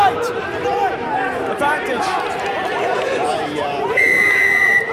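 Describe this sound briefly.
Rugby referee's whistle.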